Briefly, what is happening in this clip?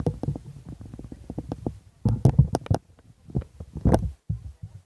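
Wind buffeting the microphone.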